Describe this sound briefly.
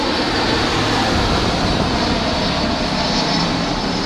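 Airbus A330 airliner's jet engines on final approach to landing.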